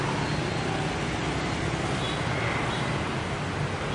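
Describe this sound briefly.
Siren of a military motorcade escort wailing in a rapid yelp, quickly rising and falling over and over.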